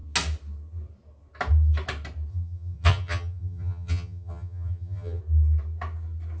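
Irregular sharp clicks and knocks from a screwdriver and small parts being handled as an embroidery machine is unscrewed and taken apart, with low bumping thuds in between.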